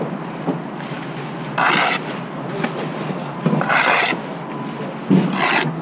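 Steel brick trowel scraping across mortar and brickwork in two strokes of about half a second each, then a sharp knock and a shorter scrape near the end.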